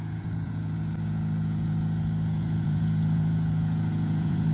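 Toy-train locomotive's engine running steadily with a low, even hum, growing louder as the train comes closer; the rider takes it to be a diesel rather than steam.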